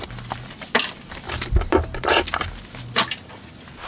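Sanding discs being gathered by hand and slid out of a wooden drawer: a run of irregular paper rustles and scrapes that stops shortly before the end.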